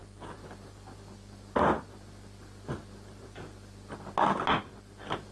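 A cardboard product box being opened and its packed contents slid out and set down on a table. There is one sharp knock about two seconds in and a quick cluster of knocks and rattles near the end, with fainter handling noises between.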